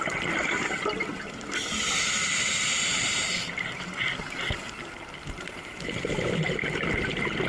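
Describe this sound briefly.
Scuba diver breathing through a regulator underwater.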